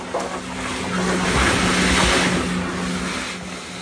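Hydrovac vacuum hose sucking soil and water out of an excavation: a rushing of air that swells through the middle and then eases, over a steady low hum.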